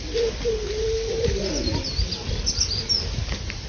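Birds calling: a low wavering call that holds and then falls over the first two seconds, and a short run of high chirps around the middle, over a low outdoor rumble.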